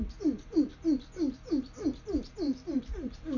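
A woman's voice making a rapid string of short, falling hoots, about three or four a second.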